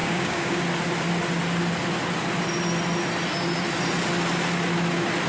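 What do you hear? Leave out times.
Toronto Rocket subway train running along the station platform: a steady rumble of wheels and traction motors with a constant low hum.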